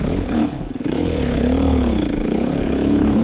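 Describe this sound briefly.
Enduro dirt bike engine running under load as the bike is ridden along a forest trail, its pitch rising and falling with the throttle.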